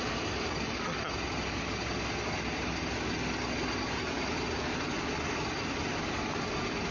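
New Holland TD5.90 tractor's diesel engine running steadily at low speed as it creeps forward towing a loaded wheat trolley. A single short knock sounds about a second in.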